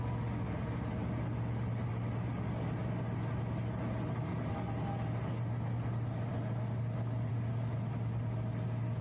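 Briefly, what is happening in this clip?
HMT 5911 tractor's diesel engine running steadily under load as it drives a straw reaper harvesting wheat stubble, with the reaper's machinery turning. A constant deep drone with no breaks.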